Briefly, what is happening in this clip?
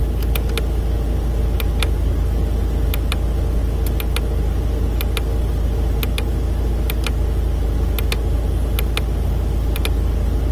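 Buttons on a Lancia Lybra's climate-control panel clicking, pressed over and over at an uneven pace to step through the unit's self-diagnosis readouts. A steady low hum inside the car runs underneath.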